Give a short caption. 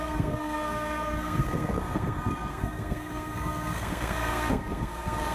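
SAB Goblin 770 electric RC helicopter's motor and rotors whining steadily.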